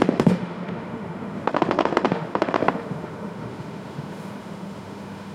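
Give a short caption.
Aerial firework shells bursting overhead: sharp bangs at irregular intervals, some in quick runs of two or three, some trailing off in a spray of crackling.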